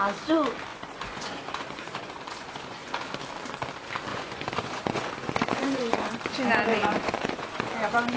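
Rain falling on an open umbrella overhead: a steady hiss of rain with many small, quick drop hits.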